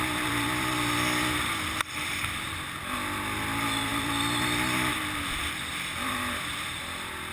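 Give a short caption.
Polaris Outlaw 500 ATV's single-cylinder four-stroke engine under way on a dirt trail, its pitch repeatedly rising and falling as the throttle is worked, over a steady rush of wind and tyre noise.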